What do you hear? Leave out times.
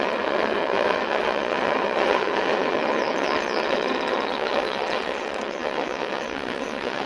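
ČKD class 754 diesel-electric locomotive hauling a short passenger train, heard from a distance.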